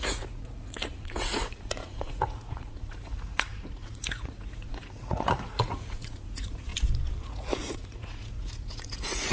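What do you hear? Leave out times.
Close-miked eating: a person biting into and chewing soft braised meat, with many short mouth clicks and bites throughout, over a low steady hum.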